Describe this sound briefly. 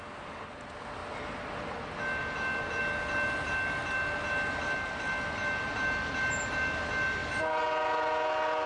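Grade-crossing warning bell ringing while an approaching Norfolk Southern freight, led by a GE C40-9W diesel locomotive, sounds its multi-note air horn in long blasts.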